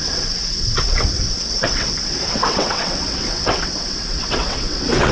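Steady, high-pitched drone of tropical insects, with a few light clicks about once a second and a louder rustle near the end.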